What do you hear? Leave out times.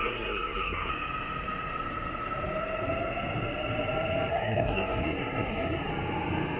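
Subway train running through the station.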